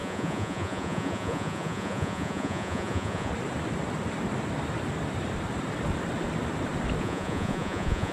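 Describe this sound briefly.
Mountain river rushing over rocks through shallow rapids, a steady even rush of water.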